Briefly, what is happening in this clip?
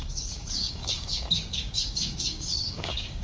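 Small birds chirping.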